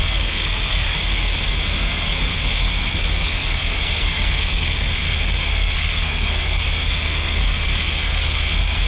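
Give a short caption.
Heavy wind rushing over a car-roof-mounted GoPro's microphone at road speed: a loud, steady noise.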